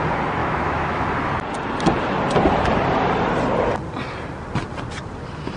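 Steady road traffic noise for about four seconds, then quieter, with a few light knocks near the end.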